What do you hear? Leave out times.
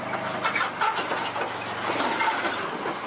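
Polaris Ranger XP utility vehicle on rubber tracks, its engine running as it crawls over a metal trailer ramp, the tracks clanking and knocking on the metal.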